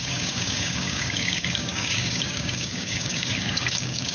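A steady stream of water pouring into a metal cooking pot packed with raw crabs, splashing over them as the pot fills.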